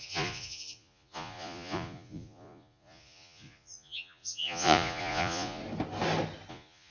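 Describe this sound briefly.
Metal wire oven rack and baking tray clattering and scraping as they are slid into a small electric countertop oven, in several bursts.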